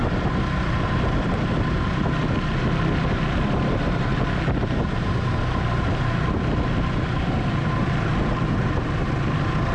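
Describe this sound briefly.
Ski-Doo Expedition SE snowmobile running at a steady cruising speed, its engine and track giving a constant hum with a steady high whine over it.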